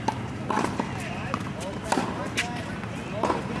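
Tennis ball impacts on an outdoor hard court: sharp pops of the ball off the racket strings and the court surface during a groundstroke rally. The three loudest come a little over a second apart, and the loudest is about two seconds in.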